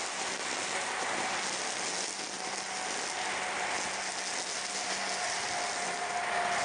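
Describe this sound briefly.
EGO Power+ cordless brush cutter running steadily, its head hissing through tall grass as it is swung from side to side, with a steady electric motor hum underneath.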